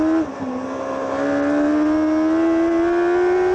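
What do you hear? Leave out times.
Crosskart engine at racing revs, heard right at its exhaust silencer.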